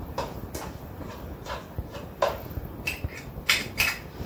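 A few quiet, irregular clicks and taps as small kitchen utensils and spice containers are handled over a frying pan on the stove.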